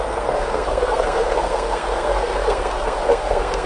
Nerja, Spain: rocks in river
Early spring mountain water rolling small rocks around Nerja, Spain; recorded under bridge, about one minute in vehicle loaded with heavy bass beat passes over...